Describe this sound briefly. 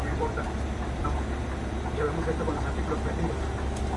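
Steady low drone of a coach bus's engine and tyres at highway speed, heard from inside the cabin.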